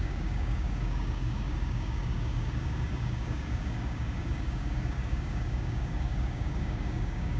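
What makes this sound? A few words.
car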